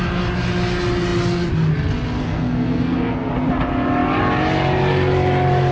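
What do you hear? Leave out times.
Race car engines at high revs on the circuit, loud and continuous, the pitch climbing through each gear and dropping at the shifts as cars pass one after another.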